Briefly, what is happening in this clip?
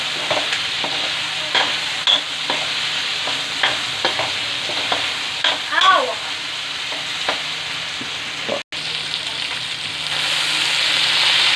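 Pork pieces sizzling in a hot wok.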